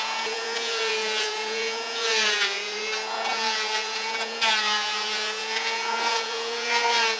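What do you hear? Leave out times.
Electric hand planer running and shaving a wooden board, a steady motor whine over the rasp of the blades cutting wood.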